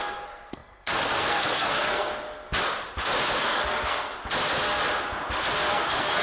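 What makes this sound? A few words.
gunfire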